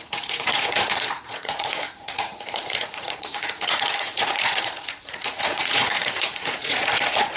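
Plastic cheese packaging crinkling and crackling irregularly as it is handled and pulled open.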